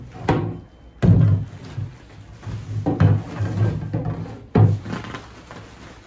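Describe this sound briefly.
Metal linear rails being set down and shifted on a workbench: a series of about seven clunks and clanks, with plastic packaging rustling.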